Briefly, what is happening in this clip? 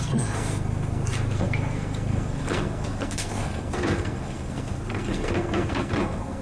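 Close-up eating sounds: crisp fuchka shells crunching, chewing, and fingers clicking against plates and bowls, in scattered short crackles.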